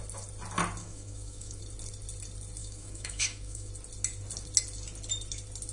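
Oil heating in an aluminium kadai, faintly crackling with a few sharp pops as it comes up to frying heat.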